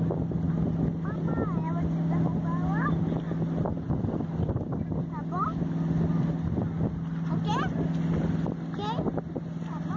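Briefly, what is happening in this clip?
A boat engine running with a steady low hum, under faint indistinct voices of people talking.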